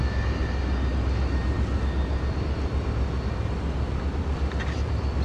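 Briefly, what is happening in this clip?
A steady low engine drone carrying across open water, with faint higher hums above it and a couple of light clicks.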